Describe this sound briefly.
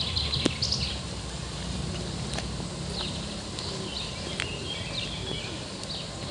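Pigeons flapping their wings as they fly up and past, with a few short sharp flaps. Small birds chirp now and then.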